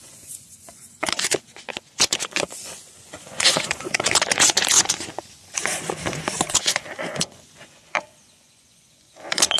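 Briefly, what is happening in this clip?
Close crackling, rustling and clicking handling noise in several bursts, with quiet gaps between.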